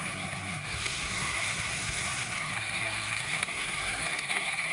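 Sport motorcycle engine running at high revs at racing speed, with steady wind rush over the onboard camera; the engine note drops once near the start and rises again near the end.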